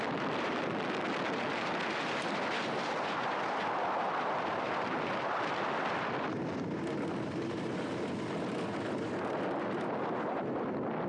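Wind rushing over the onboard microphone, with tyre noise from an engineless speed-down gravity racer rolling fast down an asphalt road. The rush turns duller about six and a half seconds in.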